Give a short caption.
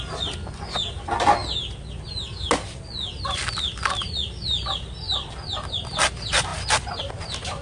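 A machete chopping into the husk of a green coconut, cutting off its top: several sharp, irregularly spaced strikes with lighter taps between them. Chickens call throughout.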